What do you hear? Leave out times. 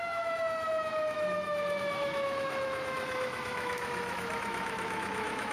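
A mechanical siren winding down: one long tone that slides slowly lower in pitch.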